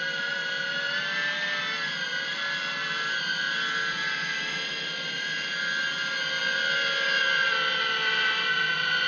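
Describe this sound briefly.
Diatone GT-R90 micro FPV quadcopter's brushless motors and propellers spinning up to a high, multi-tone whine.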